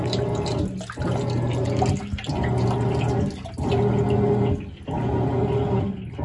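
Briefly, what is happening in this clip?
Top-loading washing machine with an agitator.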